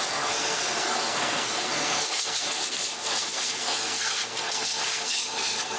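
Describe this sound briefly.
Vacuum cleaner running steadily at full suction with a steady whine, its wand worked over a Dyson brush roll and cleaner head to suck out trapped fluff. Short knocks and rattles come as the nozzle moves against the plastic.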